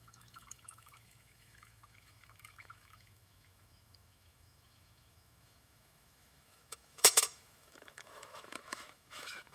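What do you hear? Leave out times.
Methylated-spirit fuel poured from a safety fuel bottle into an alcohol burner inside a titanium wood stove.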